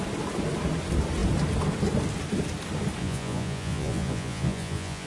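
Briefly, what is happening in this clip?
Heavy rain falling steadily through a thunderstorm.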